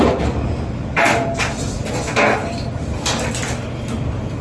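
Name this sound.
laundry machine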